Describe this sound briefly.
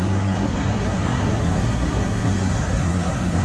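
GE 80-ton diesel-electric switcher running under way.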